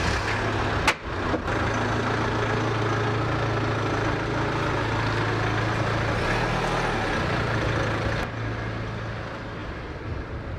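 Car engine running steadily as the vehicle pulls out of a covered parking area, with a sharp click about a second in. The engine sound drops off about eight and a half seconds in as it moves away.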